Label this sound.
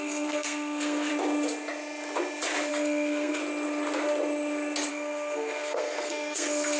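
bookbinding machine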